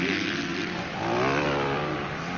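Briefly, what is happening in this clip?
Motocross dirt bike engines revving up and down as riders race around a dirt track, the pitch rising and falling with throttle and gear changes.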